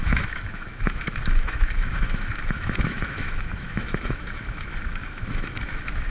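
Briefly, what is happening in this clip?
Mountain bike ridden along a bumpy dirt singletrack: a continuous low rumble from the tyres and mount, with frequent short rattles and knocks from the frame and drivetrain over bumps, and a steady higher hiss.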